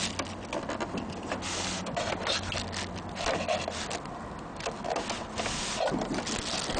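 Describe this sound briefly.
Plastic bags and wrapping crinkling and rustling as they are handled, in an irregular run of sharp crackles.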